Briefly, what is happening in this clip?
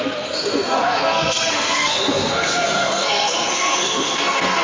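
A basketball being dribbled on a wooden sports-hall floor during play, with trainers squeaking on the court and players' voices calling out.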